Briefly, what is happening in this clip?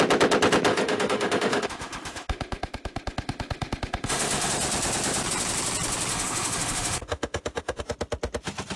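Full-auto fire from a string of different machine guns and automatic rifles, in sustained rapid bursts.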